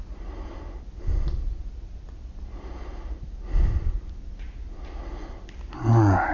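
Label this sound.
breathing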